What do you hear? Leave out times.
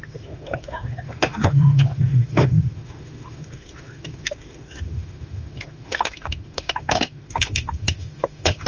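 A pot of spaghetti cooking in sauce: irregular small clicks and pops.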